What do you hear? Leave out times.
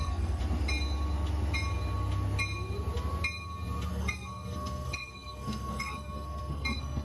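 Freight cars rolling past on the rails, a steady rumble of wheels.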